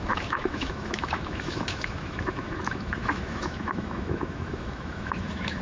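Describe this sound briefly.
Footsteps wading and splashing through a shallow, sandy stream.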